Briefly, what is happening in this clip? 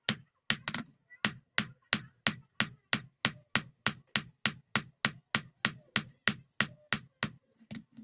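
Hand hammer forging a hot steel bar on a steel block anvil.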